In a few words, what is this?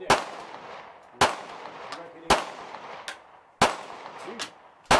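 handgun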